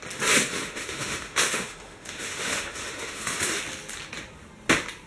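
Plastic packaging bag crinkling and rustling in a series of bursts as it is handled and opened, with one sharp click near the end.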